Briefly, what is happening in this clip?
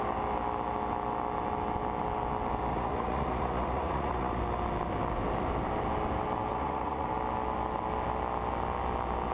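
Paramotor engine and propeller running steadily at cruise power.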